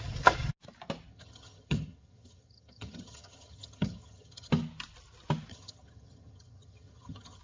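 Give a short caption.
Irregular sharp clicks and knocks over a steady low background.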